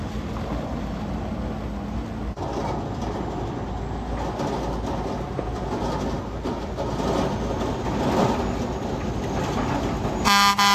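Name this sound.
truck horn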